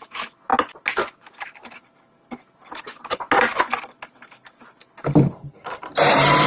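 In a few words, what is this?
cordless drill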